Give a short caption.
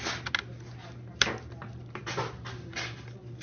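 Small screwdriver turning the tight screws of a laptop's plastic bottom plate: scattered sharp clicks and short scrapes of the bit in the screw heads.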